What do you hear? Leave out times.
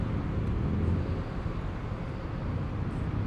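Road traffic on a city avenue: a steady, low rumble of passing vehicles.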